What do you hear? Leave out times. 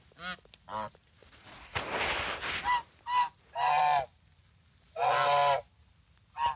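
African geese honking repeatedly, a mix of short single honks and several longer, drawn-out honks.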